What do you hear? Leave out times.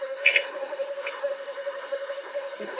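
A few light clicks and plastic crinkles: a small spoon scooping powdered ramune candy mix from a plastic pouch into a plastic mixing tray, over a steady hum.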